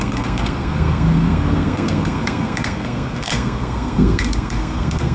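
Clicks and taps on an Acer laptop, coming in small irregular clusters over a low steady rumble.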